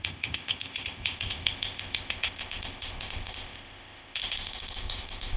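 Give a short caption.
Icon 90-tooth flex-head ratchet turned by hand, its pawl clicking.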